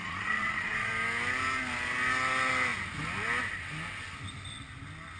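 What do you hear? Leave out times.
Snowmobile engine revving up and down as the sled rides through deep snow.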